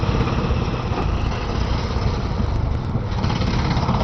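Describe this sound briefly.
Drum wood chipper running loud and steady while branches are fed in on its conveyor.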